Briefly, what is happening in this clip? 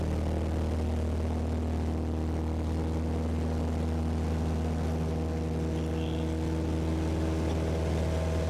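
Light aircraft's engine and propeller at takeoff power, heard from inside the cockpit: a loud, steady drone through the takeoff roll and lift-off.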